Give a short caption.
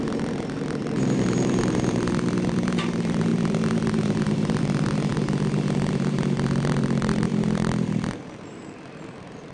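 Recovery truck engine running under load as the truck drives, heard loudly in the cab.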